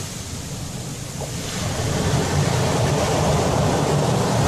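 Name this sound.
ocean surf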